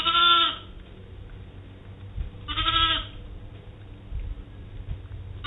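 Katahdin sheep, a ewe with her newborn twin lambs, bleating: three short pitched bleats about three seconds apart.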